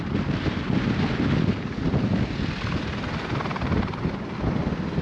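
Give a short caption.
Helicopter flying low, its rotor and engine heard over the road noise of a moving car.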